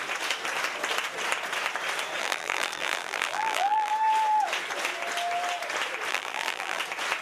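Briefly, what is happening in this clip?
Audience applauding steadily.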